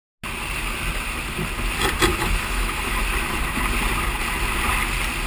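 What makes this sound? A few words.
sailboat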